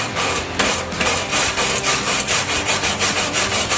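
Hand-held wire brush scrubbing back and forth on the steel of a 1965 Mustang's front body, about four strokes a second, cleaning off grime to uncover stamped serial numbers.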